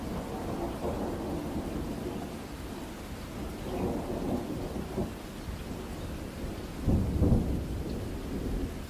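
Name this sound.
thunderstorm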